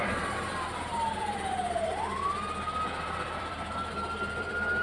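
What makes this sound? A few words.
siren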